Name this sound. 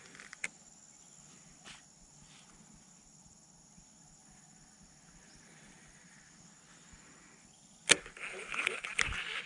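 fishing reel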